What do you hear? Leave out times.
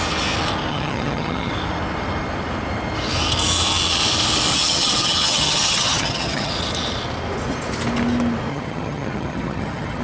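A bucket truck's engine and boom running amid street noise.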